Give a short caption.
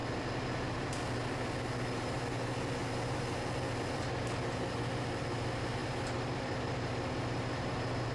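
Loud, steady ship's engine-room machinery noise: a constant low drone with a hum, unchanging throughout.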